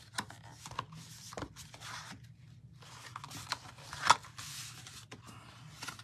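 Small cardstock Mini Paper Pumpkin box being handled and its flaps folded over by hand: light paper rustling and crinkling with scattered clicks, the sharpest about four seconds in.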